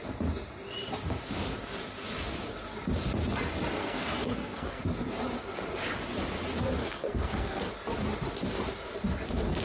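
Large cardboard mattress box being handled and opened: flaps and outer plastic wrap rustling and scraping, with scattered knocks, the loudest about three seconds in.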